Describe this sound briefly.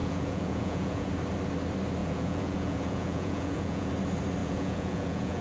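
Vögele asphalt paver's diesel engine running steadily at close range: a constant low engine drone with a steady hum in it and no change in speed.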